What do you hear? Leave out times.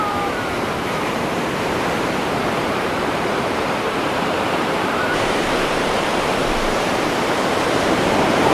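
Ocean surf washing onto a sandy beach.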